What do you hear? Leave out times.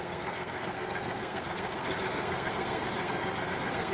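Tractor diesel engine idling steadily, with an even, unchanging running sound throughout.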